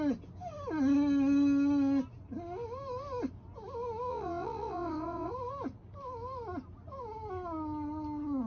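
German shorthaired pointer whining in a run of about six drawn-out, high-pitched cries that waver and slide down at their ends, the loudest held steady for about a second and a half. It is whining at a dog being walked past on the street.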